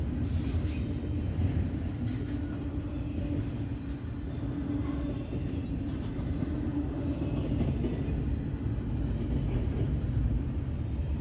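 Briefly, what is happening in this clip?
Freight train rolling past: a steady rumble of steel wheels on the rails.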